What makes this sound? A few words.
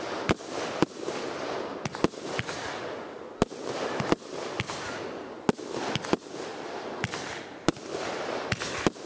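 fireworks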